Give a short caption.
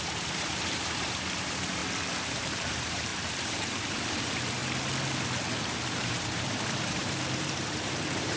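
Steady rush and splash of a small tiered rock waterfall spilling into a koi pond.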